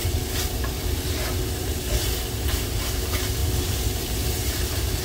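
Eggs with melting shredded cheese cooking in a non-stick skillet, giving a faint sizzle. A rubber spatula stirs them, with a few soft scrapes against the pan.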